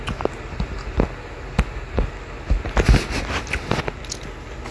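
Handling noise: irregular light clicks and knocks, with a louder cluster about three seconds in.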